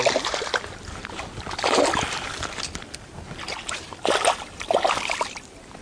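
Water splashing and sloshing in a few short bursts, the loudest about one and a half seconds in and two close together near the end.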